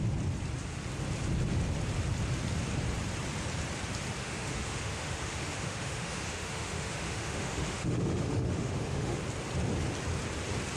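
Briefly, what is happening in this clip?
Heavy downpour of a sudden summer thunderstorm falling steadily, with thunder rumbling several times.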